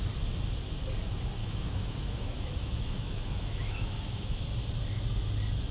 Blanca, Murcia, Spain - crickets and village sounds
crickets from the rocks nearby, village sounds and wind. recorded with olympus ls-14